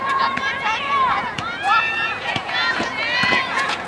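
Several high-pitched voices calling and shouting across an open field, overlapping one another, with no words made out.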